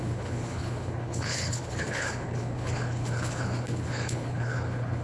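A pug puppy's paws and claws scuffing and pattering faintly on concrete as she runs. A steady low hum runs underneath, and two light clicks come a little past the middle.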